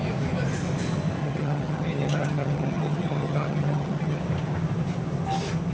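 Steady low rumble and hum of the Kalayang airport Skytrain running along its guideway, heard from inside the cab.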